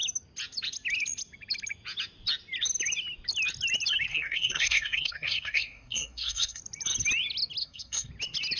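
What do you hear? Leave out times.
A noisy chorus of many small songbirds chirping and trilling over one another with hardly a break. It is a mixed bird-lure recording (suara pikat burung ribut) used to draw in wild birds.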